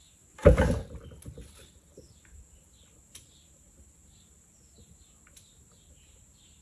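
A thump as the painting turntable is spun by hand, its rumble fading over about a second. Faint high chirps follow.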